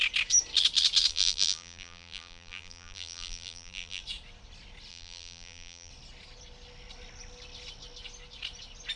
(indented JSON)
{
  "title": "Dawn Chorus at a small remaining wetland on 상중도 Sang Jung Island",
  "date": "2018-06-17 05:15:00",
  "description": "Surrounded by farmland there is a small area of wetland (slow moving fresh water) on Sang Jung Island...the bird, amphibian and insect activity is quite dense...however there is also human-made noise from nearby roads and urban areas.",
  "latitude": "37.90",
  "longitude": "127.72",
  "altitude": "76",
  "timezone": "Asia/Seoul"
}